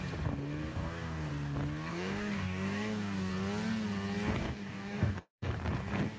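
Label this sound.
snowmobile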